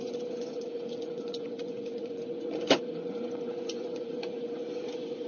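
Steady hum at one constant pitch, with faint scattered ticks and one sharper click about three seconds in.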